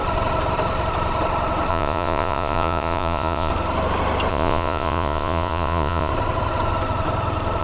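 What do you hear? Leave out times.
Honda VFR1200X Crosstourer's V4 engine running steadily as the motorcycle rolls along.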